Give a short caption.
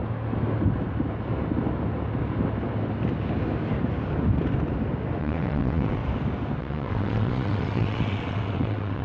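Motor scooter's engine running under way, heard from the rider's seat with heavy wind rush on the microphone.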